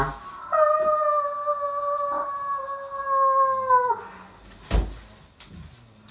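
A person doing a wolf howl impression: a short cry, then one long howl held steady for about three and a half seconds that drops in pitch as it ends. A thump follows about four and a half seconds in.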